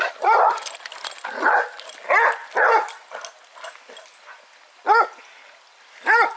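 A basset hound barking: about eight short, loud barks, five in quick succession, then a pause of about two seconds and three more.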